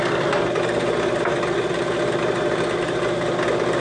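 Benchtop drill press motor running steadily while the bit bores a 5/16-inch hole through two wooden brackets taped together, with a few sharp clicks.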